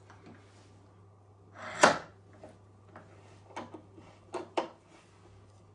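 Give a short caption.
Steel F-clamp being set on a board and tightened against a wooden block: a few sharp metallic clacks and knocks.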